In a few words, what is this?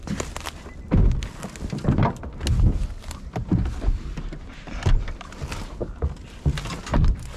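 truck door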